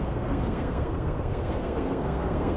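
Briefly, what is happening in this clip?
Train cars rolling directly over a camera lying between the rails: a steady close rumble of steel wheels on the rails, with irregular clacks as the wheelsets pass.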